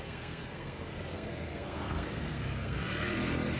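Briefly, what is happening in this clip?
Street traffic: cars passing close by over a steady low rumble.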